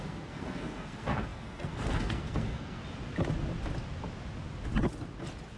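Steady rumble of a high-water river rushing just above a waterfall, with four sharp knocks spread through it, the loudest about five seconds in.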